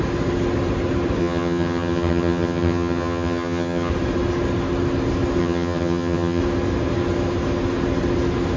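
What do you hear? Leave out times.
Steady drone of running machinery in a ship's engine room: an even rushing noise with a constant low hum under it.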